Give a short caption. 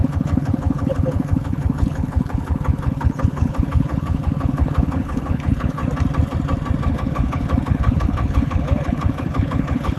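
Kubota diesel engine running steadily at an even speed.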